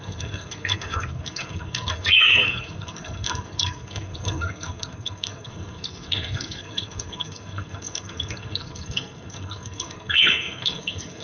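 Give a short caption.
Tap water running and dripping onto a wire birdcage in a stainless steel sink.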